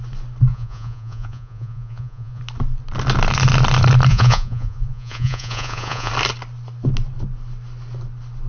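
A deck of tarot cards being riffle-shuffled by hand: two rattling shuffles of about a second and a half each, with a few light taps of the deck being handled before and after.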